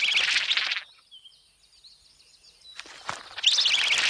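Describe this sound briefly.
Small bird-like creature singing.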